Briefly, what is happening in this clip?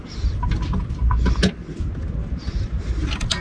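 Light clicks and metal taps as a cleaned Briggs & Stratton carburetor and its mounting bolts are handled and fitted onto the engine by hand. The taps come irregularly.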